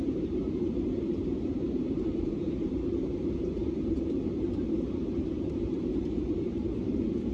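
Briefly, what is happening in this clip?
Steady low rumble inside the cabin of an Airbus A320neo in flight: engine and airflow noise from its CFM LEAP-1A engines, heard from a window seat behind the wing.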